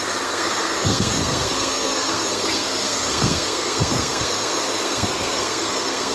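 Steady rushing noise, like moving air, with a few soft low thumps from paper being handled and pressed on a tabletop.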